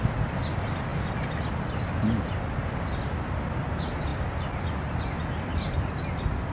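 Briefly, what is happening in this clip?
Forest ambience.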